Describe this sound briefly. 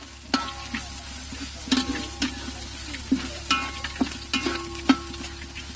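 Food sizzling in a hot metal pan as it is stir-fried.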